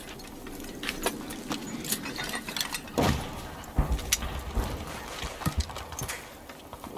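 Battle-scene soundscape: clinking and rattling of soldiers' gear over a steady background rumble, with several dull low thuds between about three and six seconds in.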